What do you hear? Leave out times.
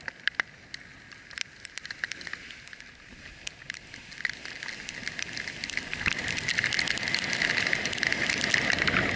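Sliding downhill over fresh snow.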